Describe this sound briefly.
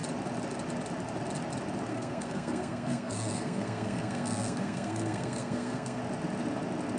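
Original Printrbot 3D printer's stepper motors running through a print: a steady motor whine with short gliding changes in pitch as the head and bed move, and a few faint rattles. The motors carry a slight squeal.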